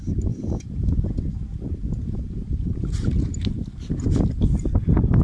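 Wind buffeting the microphone on a boat at sea: an uneven, gusting low rumble, with a few faint clicks.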